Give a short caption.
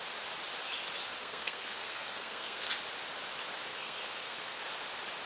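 Insects buzzing steadily in a high-pitched band.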